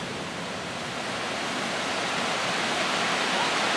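Water rushing over and between rocks in a mountain stream, a steady rush that grows louder toward the end.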